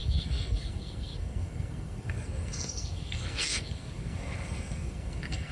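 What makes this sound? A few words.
bird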